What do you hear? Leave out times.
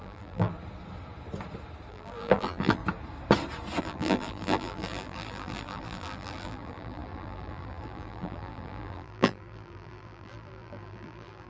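Hand-pulled noodle dough being rolled, twisted and laid down on a floured wooden board.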